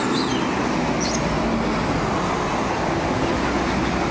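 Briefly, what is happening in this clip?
Steady rumble of road traffic.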